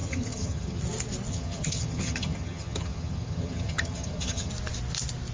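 Crinkling and peeling of a paper adhesive warning label, with a pair of sharp clicks about one and a half seconds in and another near the end, over a steady low hum.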